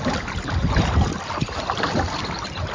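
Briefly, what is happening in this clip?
Kayak being paddled on choppy water: irregular splashes of the paddle and water slapping against the hull.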